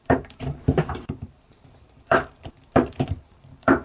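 Handheld spot-welder pen firing weld pulses through a nickel strip onto Samsung 30Q 18650 cell terminals: about five sharp snapping cracks, roughly a second apart, some followed by a small crackle.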